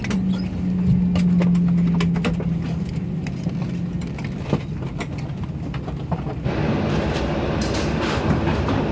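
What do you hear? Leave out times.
Cabin noise of an Airbus A320 taxiing after landing: a steady engine hum with a low drone and scattered small knocks.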